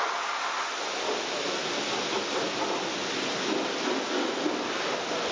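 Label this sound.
pressure washer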